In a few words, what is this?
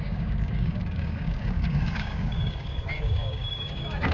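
crowd chatter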